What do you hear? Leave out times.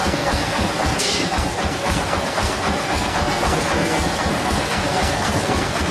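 Bandsaw mill machinery running steadily with a fast, even low thumping, as from its engine at a constant speed. A few sharp knocks of wood and tools come through on top.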